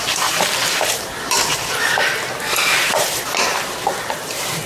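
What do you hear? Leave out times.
Hands squeezing and tossing sliced pointed gourd, onion and chilli with dry gram flour in a stainless steel bowl: a wet, gritty rustling. Irregular sharp clicks, about eight, come as the hands and bangles knock against the steel bowl.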